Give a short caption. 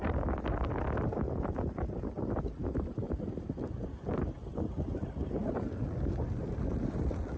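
Floodwater rushing down a street in a heavy storm, with gusts of wind buffeting the microphone. After a sudden cut, a steady hiss of wind and rain. After another cut, a car driving through floodwater: a steady low engine drone in the cabin with the wash of water under it.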